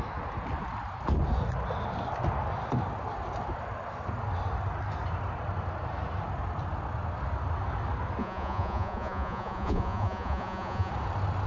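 Doors of a 2023 Ford Maverick pickup being shut: a solid thump about a second in and another near the end, with a lighter knock shortly after the first, over a steady low outdoor rumble.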